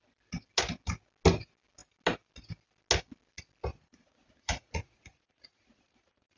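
A run of short, sharp clicks at uneven intervals, two or three a second, with a gap of about a second near the end.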